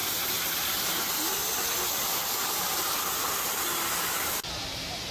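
Steady hissing background noise with faint distant voices. About four and a half seconds in it cuts abruptly to a quieter, duller background.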